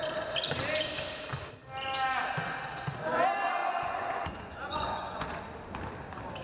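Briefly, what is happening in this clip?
Live sound of a basketball game in a sports hall: the ball bouncing on the court while players shout and call out indistinctly.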